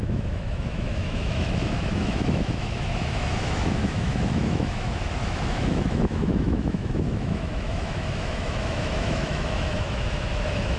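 Airflow rushing over a wing-mounted camera's microphone on a hang glider in flight: a steady low rumble of wind noise.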